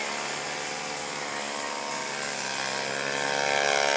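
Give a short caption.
Gas engine of a giant-scale radio-control aerobatic airplane, its pitch swinging up and down with the throttle as the plane hangs nose-up in a hover.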